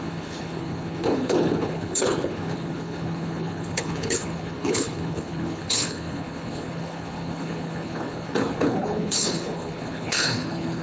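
Scattered sharp metallic clinks and knocks, about a dozen, with a longer clatter near the end, as steel pipes, clamps and spanners are handled while a manual seed drill is assembled.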